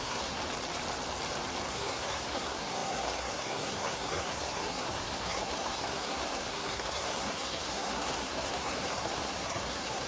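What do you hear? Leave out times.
Stir-fried mung bean sprouts and vegetables simmering in beer in a wok, nearly done: a steady, even sizzle.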